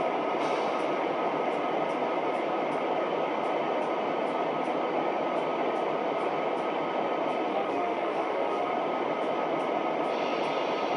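Railyard ambient train sound: a continuous even rush of rail noise with a steady high whine and faint ticking about three times a second, growing brighter near the end.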